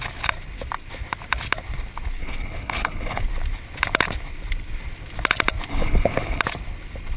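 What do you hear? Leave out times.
Mountain bike riding fast down a dirt trail: a steady rumble of tyres on packed dirt and air rushing past, with frequent irregular sharp clacks and rattles from the bike jolting over bumps.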